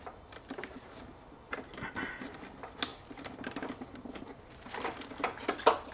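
Gloved hands handling wiring, cable and corrugated plastic conduit in a car's engine bay: scattered light clicks and rustling, with a few sharper clicks about four and a half to five and a half seconds in.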